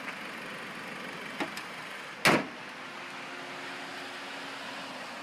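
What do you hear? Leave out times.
2004 Dodge Stratus SE's engine idling steadily.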